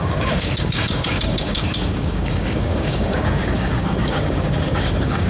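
Rottweiler puppies moving about close to the microphone, faint, with a quick run of soft clicks and scuffles for about a second and a half near the start, then quieter.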